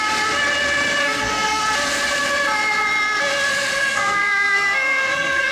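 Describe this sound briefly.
German two-tone emergency-vehicle horn (Folgetonhorn) on a physician's response car, sounding its alternating high-low "tatü-tata" pattern continuously.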